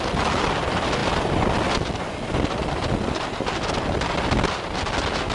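Wind buffeting a microphone that is moving along a street: a steady rush that swells and dips in gusts.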